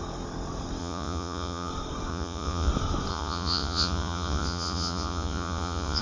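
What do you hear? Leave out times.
Yamaha Xmax 300 maxi scooter's single-cylinder engine pulling away and accelerating.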